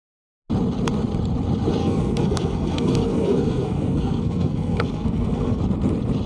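Strong gusty wind blowing across the microphone, a dense low rumbling rush that starts abruptly about half a second in, with a few light ticks on top.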